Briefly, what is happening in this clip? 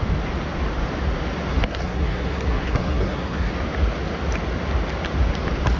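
Steady heavy rain falling, with many scattered sharp ticks of drops striking close by and an uneven low rumble underneath.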